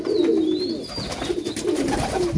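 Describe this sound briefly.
Domestic pigeons cooing continuously, with a few sharp wing claps.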